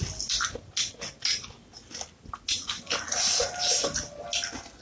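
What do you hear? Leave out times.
Close-miked chewing of a mouthful of rice and curry.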